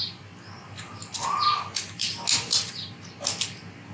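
Computer keyboard keys clicking in a short run of keystrokes in the middle, as a few characters are typed. There are a few faint, short, high bird chirps in the background.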